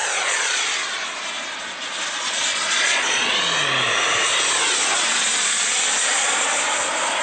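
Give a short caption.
Radio-controlled model jet engine noise. First a fast model jet passes overhead.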